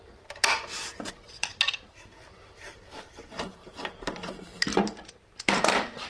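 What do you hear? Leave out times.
Locking pliers being fitted and clamped onto the head of a steel screw set in a wooden board. Short spells of metal clacking, scraping and rubbing come several times, with pauses between them.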